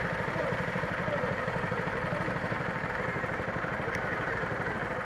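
An engine running steadily with an even low pulsing, powering a hose-spray rig, over the hiss of water jetting from the hose onto wet paving.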